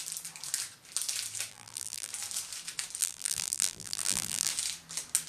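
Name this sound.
plastic packaging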